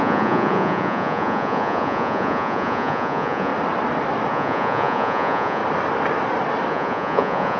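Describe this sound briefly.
Steady distant city traffic noise, heard from high above the streets.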